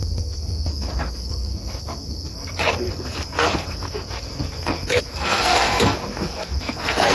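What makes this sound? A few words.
footsteps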